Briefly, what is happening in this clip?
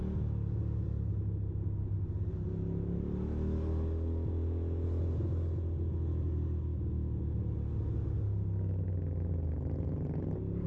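2006 Ducati Monster 620's air-cooled L-twin engine running at low speed while filtering through traffic, its revs rising and falling with the throttle.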